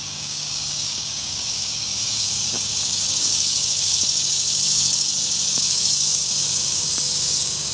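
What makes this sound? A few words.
cicada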